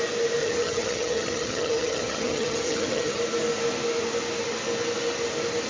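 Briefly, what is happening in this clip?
Handheld electric hair dryer running steadily, a constant whine over the rush of air, as it blow-dries a dog's thick coat.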